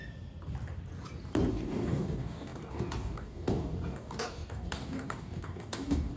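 Table tennis rally: the ball clicking sharply off the bats and the table at an uneven pace, with the hardest knock about a second in.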